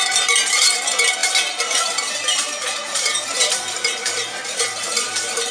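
Metal bells clanging rapidly and unevenly, many strikes a second, with their ringing overlapping.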